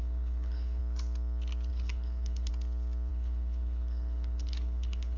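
Computer keyboard keys tapped in short, scattered runs of a few strokes, over a loud, steady low hum.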